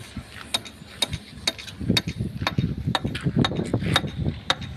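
A metal hand tool tapping and chipping at a rusty steel rail to knock the rust off, about two sharp, ringing metallic strikes a second. A low rumbling noise runs under the strikes for a couple of seconds in the middle.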